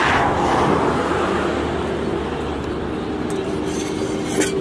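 Road traffic: a vehicle passes close by near the start, its noise swelling and fading over about a second, then a steadier engine hum carries on, with one short click near the end.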